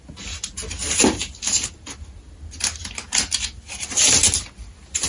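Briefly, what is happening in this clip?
Vinyl records and their paper and plastic sleeves being handled: intermittent rustling and sliding as a record is worked back into its sleeve and jacket.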